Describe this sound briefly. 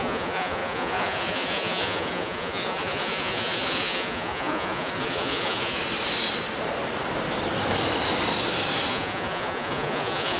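Scarlet ibis chicks begging at the nest.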